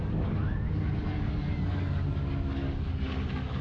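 P-51D Mustang's Packard-built Merlin V-12 engine and propeller droning steadily as the fighter flies past, the pitch sinking slightly as it goes by.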